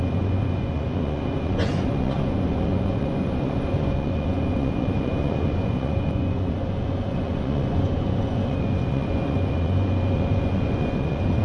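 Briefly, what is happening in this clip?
Cessna Grand Caravan 208EX's single PT6A turboprop engine and propeller, heard inside the cockpit as a steady drone with a thin high whine during a descending approach.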